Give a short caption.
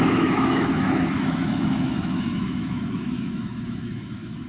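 An engine drone passing by.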